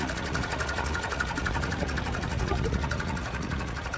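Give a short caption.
IMT 533 tractor's three-cylinder diesel engine running steadily, with a fast, even pulsing beat.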